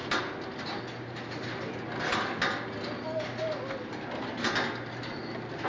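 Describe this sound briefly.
Egg grading machine running.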